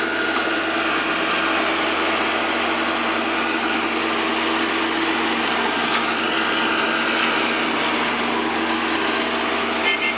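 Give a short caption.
Cat 308C mini excavator's diesel engine running steadily under hydraulic load as it digs wet mud, its pitch shifting slightly as the arm and bucket move.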